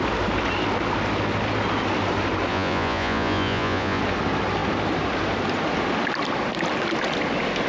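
Shallow creek water running steadily over stones. About five and a half seconds in come a few short splashes as a hooked trout is handled in the shallows.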